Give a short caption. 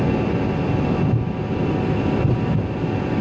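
Cabin noise of a Bombardier CRJ regional jet's rear-mounted turbofans at takeoff thrust during liftoff and the initial climb: a loud, steady rush with several whining tones.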